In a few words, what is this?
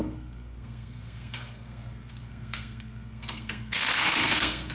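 impact wrench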